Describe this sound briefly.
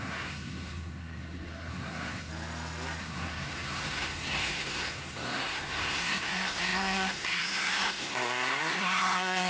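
Small two-stroke go-kart engine, a Suzuki PV bored out to 74cc, revving up and down as the kart drives.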